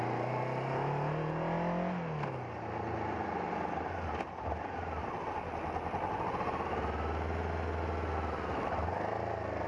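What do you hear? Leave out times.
Honda CB500X parallel-twin motorcycle engine running as the bike rides through town traffic.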